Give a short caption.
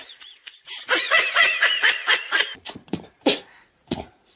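A person laughing in quick repeated pulses.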